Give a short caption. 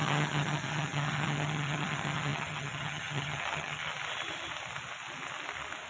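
Steady hiss of rain and running floodwater on a street.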